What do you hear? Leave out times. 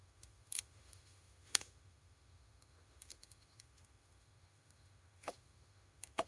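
Knife blade shaving a wooden bow drill spindle.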